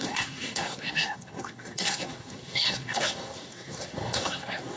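Metal ladle scooping curry out of a wok into an aluminium pot, clinking and scraping against the metal many times, with a few short high-pitched cries in between.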